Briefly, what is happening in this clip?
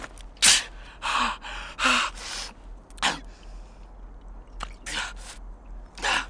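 A man gasping and grunting in pain: a run of short, sharp breaths, some with a voiced groan.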